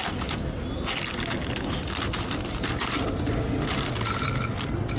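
A snack packet being opened and handled, its wrapper crinkling in irregular crackles and rustles.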